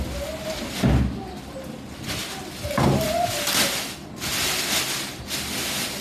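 Two dull thumps about two seconds apart, the first the louder, followed by a brief rustle of plastic wrapping as a plastic-wrapped bag is handled and lifted out of a cardboard box.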